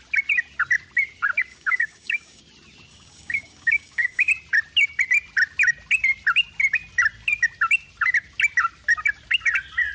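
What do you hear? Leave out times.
Songbirds singing, from a combined recording of white-rumped shama, wambi and yellow-vented bulbul.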